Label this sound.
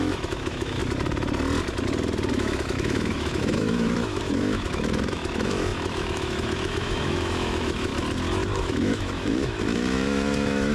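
dirt bike engine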